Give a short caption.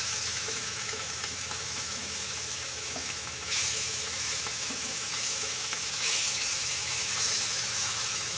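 Hilsa fish steaks sizzling steadily as they shallow-fry in hot oil in a frying pan, with a spatula turning the pieces over.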